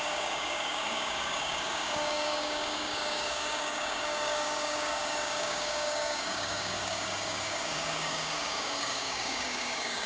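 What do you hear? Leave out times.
AccTek AKM1530 CNC router's spindle running with a steady high whine as the bit engraves a board.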